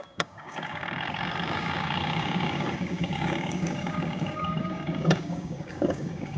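Toylander ride-on vehicle driving at about 22 km/h, heard from on board: a steady running and rolling noise that builds about half a second in, with a few sharp knocks and rattles from the body.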